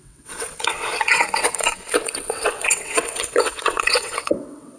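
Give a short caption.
Close-up chewing of a breaded McDonald's chicken nugget.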